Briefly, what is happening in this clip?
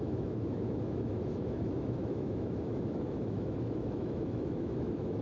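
Cabin noise of an Embraer 190 on its takeoff roll.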